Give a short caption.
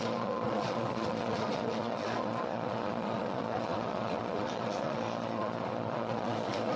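Solaris Urbino 18 III Hybrid articulated bus on the move, heard from inside the cabin: a steady drivetrain hum and whine over road noise.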